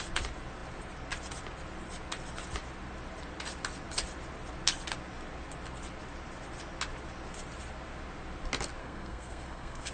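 Tarot cards being shuffled and handled by hand: irregular short flicks and snaps of the cards, over a steady low hum.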